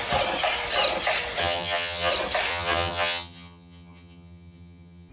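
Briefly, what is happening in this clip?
Robosen Optimus Prime robot's servo motors whirring with rapid clicking as it steps and moves.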